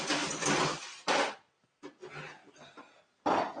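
Clattering and knocking of glassware and bar things being gathered, with a sharp knock just over a second in and fainter clinks after a brief pause.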